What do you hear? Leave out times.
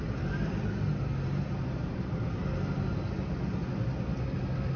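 Deutz-Fahr 6135C tractor engine running, heard from inside the cab as a steady low drone that rises and falls a little as the tractor moves slowly.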